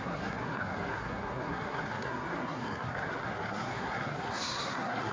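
Steady noise of an underground metro station, with a short hiss near the end.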